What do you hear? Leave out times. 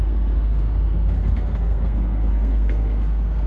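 TransPennine Express Class 185 diesel multiple unit moving off through the station, a steady low rumble of engine and wheels with a few faint clicks.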